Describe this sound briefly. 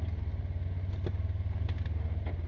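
Polaris Ranger XP 900 side-by-side's twin-cylinder engine running steadily with a deep drone while riding, with scattered light clicks and knocks over it.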